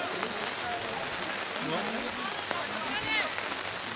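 Steady rain falling, an even hiss throughout, with a few faint voices calling out briefly now and then.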